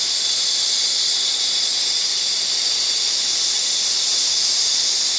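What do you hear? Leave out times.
Band saw running with its blade cutting a small block of hardwood fed by hand: a steady, high-pitched hiss.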